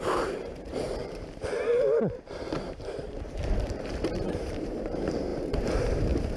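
Fatbike tyres rolling over snow, with wind on the microphone. About two seconds in, a short wavering voice sound falls sharply in pitch.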